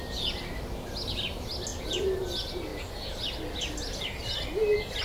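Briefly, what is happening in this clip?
Garden songbirds chirping and singing in a dense chorus of short, high calls.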